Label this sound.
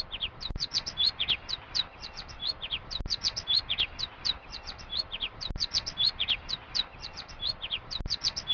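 sparrow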